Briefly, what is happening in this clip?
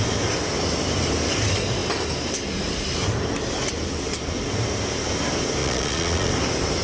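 Loud, steady running of stamping-press machinery, with an uneven low throb and scattered clicks and knocks.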